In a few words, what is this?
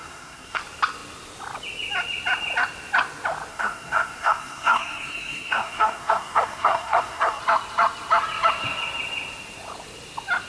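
turkey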